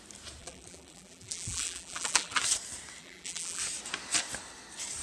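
Pages of a paperback book being turned and handled, giving several brief paper rustles.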